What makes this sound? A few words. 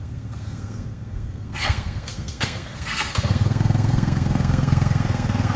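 cat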